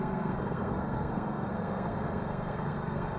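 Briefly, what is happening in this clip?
Motorcycle engine running steadily at low road speed, a constant hum under road and street traffic noise.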